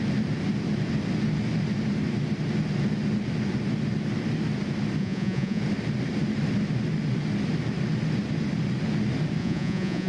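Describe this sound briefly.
Steady cabin noise of a Boeing 787-8 airliner in flight, heard from a window seat over the wing: a low drone of engines and airflow with a hiss above it, unchanging throughout.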